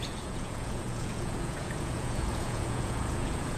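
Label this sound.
ambience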